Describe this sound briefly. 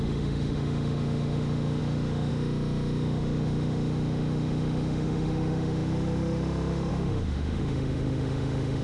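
Ducati Monster 1100 EVO's air-cooled L-twin running steadily through a Competition Werkes GP slip-on exhaust while riding.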